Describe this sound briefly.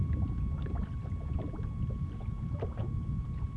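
Low rumble of wind and water around a small fishing boat, with scattered clicks and taps from a spinning rod and reel as a swimbait is ripped and reeled in. A steady, faint, high whine sits underneath.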